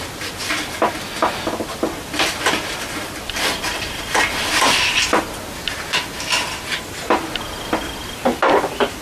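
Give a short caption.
Scattered metallic clicks, clinks and knocks of hand tools and engine parts being handled at a scooter's cylinder during a cylinder-kit swap.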